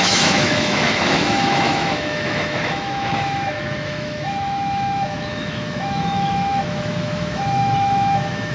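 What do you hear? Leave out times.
A freight train of loaded flatcars rolling past, its wheels clattering and rumbling on the rails.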